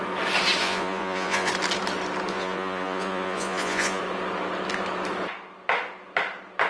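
Plastic scraper and fingers scraping and rustling against parchment paper as thick cake batter is spread in a metal baking pan, over a steady background hum. Near the end come three sharp knocks about half a second apart: the pan tapped on the counter to knock air bubbles out of the batter.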